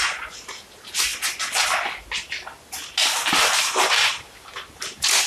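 Loose sheets of paper rustling and crackling as a stack of pages is handled and leafed through, in faint, irregular short bursts.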